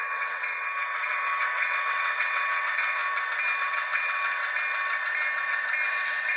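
Sound of a model diesel locomotive, an HO scale SDL39, running steadily, with a short bell-like tone repeating about twice a second.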